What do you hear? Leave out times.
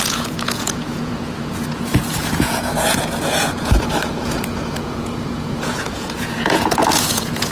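Clear plastic packaging bags crinkling and rustling in irregular bursts as they are handled and opened, with an occasional sharp knock.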